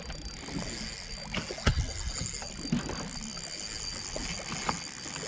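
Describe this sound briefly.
Small waves lapping against a fibreglass bass boat's hull, with a few sharp knocks and clicks while a hooked fish is brought to the boat.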